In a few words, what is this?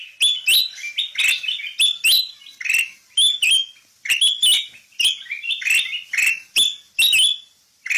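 bulbul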